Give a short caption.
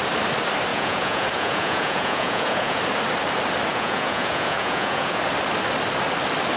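Mountain river water cascading down a boulder-strewn waterfall.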